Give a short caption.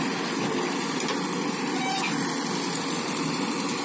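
JCB 3DX backhoe loader's diesel engine running steadily while the backhoe arm and bucket work the ground.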